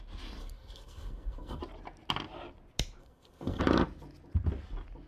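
Small plastic scraping and clicking as a pick pries at the open car key fob, working the old battery out, with a sharp click about two and a half seconds in and a louder rasp about a second later.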